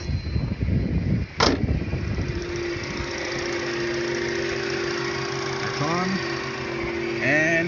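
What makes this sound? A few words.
car engine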